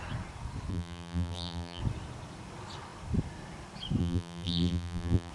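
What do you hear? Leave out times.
Small birds chirping in short, repeated calls, with a few low thumps and bumps.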